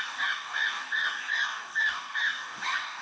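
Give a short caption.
Common woolly monkey calling.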